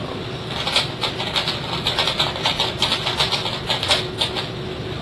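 Plastic budget 3x3 speed cube being turned quickly by hand: a rapid run of light clicks from its layers, over a steady low hum.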